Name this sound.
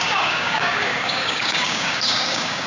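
basketball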